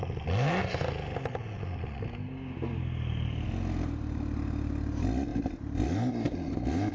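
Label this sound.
car exhaust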